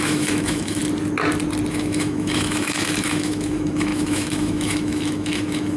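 A small clear plastic bag crinkling as it is handled and pulled out of a small cardboard box. There are irregular crackles, loudest around two and a half seconds in.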